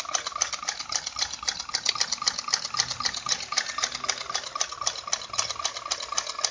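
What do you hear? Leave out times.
Homemade soda-can Stirling engine running over candle heat.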